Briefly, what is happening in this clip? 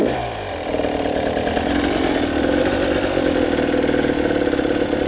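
Enduro dirt bike engine running steadily.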